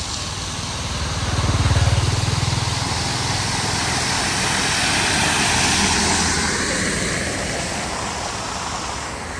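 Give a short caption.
A car driving through shallow floodwater passes close by.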